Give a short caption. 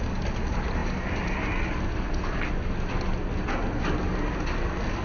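Plush toys being dropped into a plastic wheelie trash bin, with a few soft knocks and rustles.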